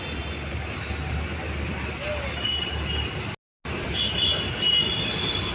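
Steady outdoor background rumble with a few thin, high squealing tones that each hold for about a second; the sound drops out completely for a moment a little before three and a half seconds in.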